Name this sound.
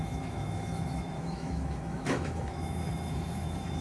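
electrocautery unit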